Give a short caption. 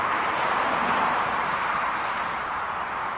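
Road traffic passing close by.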